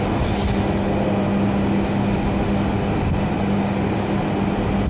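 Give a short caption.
Steady hum and rumbling background noise.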